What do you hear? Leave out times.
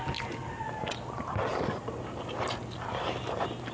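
Close-up eating sounds: chewing a mouthful of rice and fish in coconut sauce with wet smacking and clicking, and fingers working rice on a banana leaf.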